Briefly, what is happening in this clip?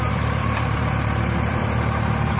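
Small tractor engine running steadily as the tractor drives along.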